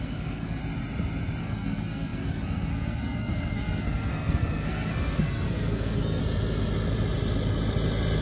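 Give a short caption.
John Deere 5100M tractor's diesel engine and John Deere 550M round baler running steadily while baling a large windrow.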